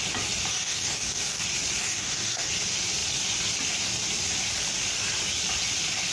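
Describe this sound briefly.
Bay leaves and cumin frying in hot oil in a nonstick pan: a steady sizzle that grows gradually louder.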